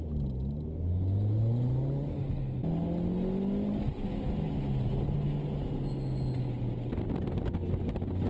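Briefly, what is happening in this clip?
Mitsubishi Lancer Evolution IX's turbocharged four-cylinder engine under hard acceleration on track, heard from inside the cabin. The engine note climbs, drops at gear changes and when lifting off, and climbs again several times, over loud road and drivetrain rumble.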